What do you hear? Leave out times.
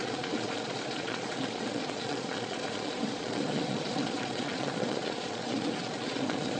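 Heavy rain falling steadily in a thunderstorm, a dense even hiss of drops, with water running from a leaky gutter.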